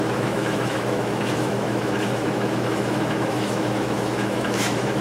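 Vegetable stir fry simmering in a nonstick skillet with a steady bubbling hiss, while a silicone spatula stirs through it with a few soft scrapes. A low steady hum runs underneath.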